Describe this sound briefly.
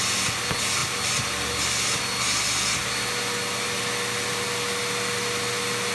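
Vacuum cleaner running steadily, its hose nozzle worked over a couch cushion.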